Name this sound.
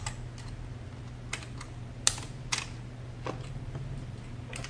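handling clicks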